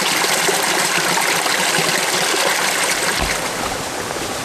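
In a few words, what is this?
stream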